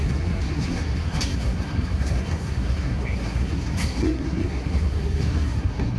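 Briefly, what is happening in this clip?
Freight train rolling past at close range: a steady, loud rumble of the cars with sharp wheel clicks over the rails and a few brief high wheel squeals.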